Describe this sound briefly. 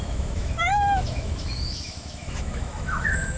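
An animal calling a few times, short calls that rise and fall in pitch.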